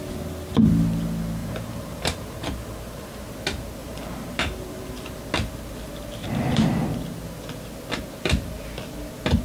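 Baseball trading cards being flipped through by hand, each card slid off the front of the stack and tucked behind with a light click, about one a second. The loudest click comes about a second in, and a longer rustling shuffle falls near the middle.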